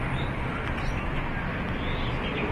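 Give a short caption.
Street traffic.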